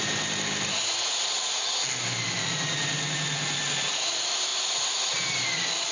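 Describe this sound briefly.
Drill press running a 22 mm hole saw into a metal part: a steady motor hum under a high whine from the cutter that rises and falls in pitch.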